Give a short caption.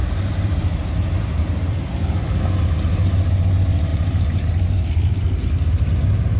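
Classic American cars with V8 engines driving slowly past one after another, a steady low engine rumble.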